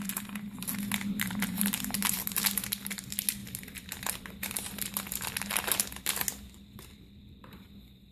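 Clear plastic bag crinkling and rustling as earphones are pulled out of it. The crinkling is dense for about six and a half seconds, then dies away, leaving only a faint steady low hum.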